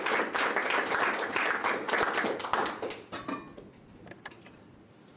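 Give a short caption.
Audience applauding.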